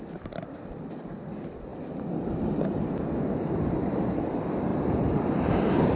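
Ocean surf breaking and washing up the beach, swelling to its loudest about five and a half seconds in, then easing.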